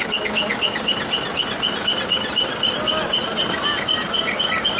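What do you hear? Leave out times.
A bird calling.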